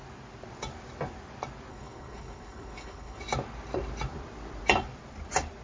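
Scattered light metallic clicks and knocks, about seven, irregularly spaced, as the aluminium crankcase halves of a Kawasaki ZX130 engine are worked together by hand.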